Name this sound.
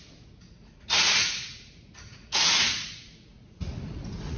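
impact wrench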